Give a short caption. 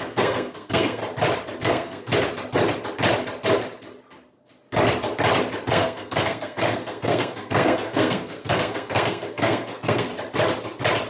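A leather speed bag being punched, rattling in fast rebounds against its overhead platform in a rhythm the uploader calls sloppy.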